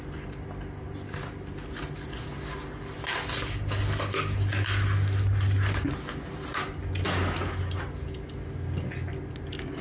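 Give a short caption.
Plastic blister packaging of a Hot Wheels car being handled.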